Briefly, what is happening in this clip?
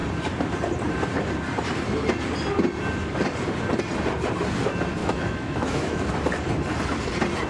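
Freight train's covered hopper cars rolling past close by, steel wheels clicking steadily over rail joints under a continuous rumble, with a thin steady high-pitched tone running underneath.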